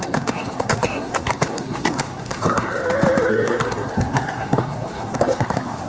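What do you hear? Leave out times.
Hoofbeats of a horse cantering on sand footing, a run of short dull strikes, with people talking in the background.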